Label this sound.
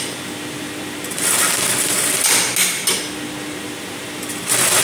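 sewing machine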